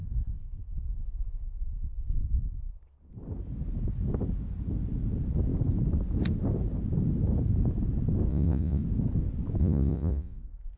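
Wind buffeting the microphone, with one sharp crack about halfway through as an iron strikes a golf ball out of heavy rough.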